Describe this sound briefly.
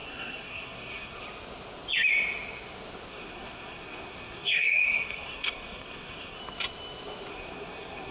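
Vogelkop superb bird-of-paradise calling.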